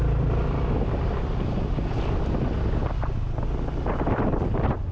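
Wind buffeting the microphone while riding a Yamaha scooter, with the scooter's engine running steadily underneath.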